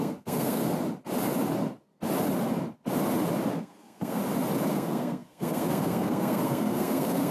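Propane burner of a Cloud Hopper hot-air balloon firing in a run of short blasts, each under a second with brief gaps, then one long continuous burn from about five seconds in.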